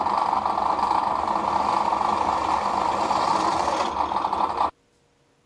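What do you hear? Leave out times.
Bench drill press running with its bit cutting into a sheet of aluminium.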